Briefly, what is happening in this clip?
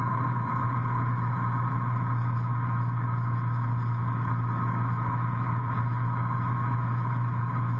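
MB Sports B52 wake boat's inboard engine running steadily at surf speed, with the rush of the boat's wake water; one even drone that does not change.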